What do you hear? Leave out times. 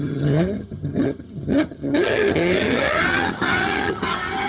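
Lamborghini Murciélago LP670-4 SV's V12 idling.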